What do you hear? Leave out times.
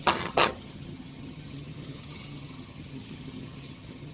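XY GU 27B double-head serviette tissue bag packing machine running with a steady mechanical hum and scattered knocks.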